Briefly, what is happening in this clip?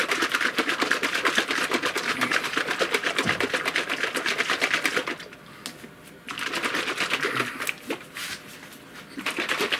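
Liquid resin sloshing and rattling inside a plastic bottle that is being shaken hard and fast, in long spells with two short pauses. The resin is being shaken to remix it before printing again.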